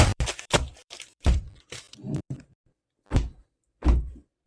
Sound effects > Human sounds and actions
Hit Wood Clothes
Sound recording of me hitting wood, clothes and various other things Thuds, hits, impact and so on
foley, hit, impact, punch, wood